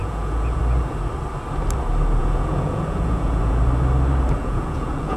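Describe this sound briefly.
Car engine and tyre noise heard inside the cabin as the car pulls away from a stop and drives on at about 30 km/h.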